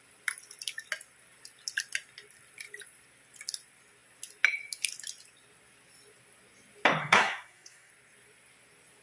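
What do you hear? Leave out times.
Wet clicks and splats as sticky cubes of white gulaman in condensed milk slide out of a bowl into a glass dish.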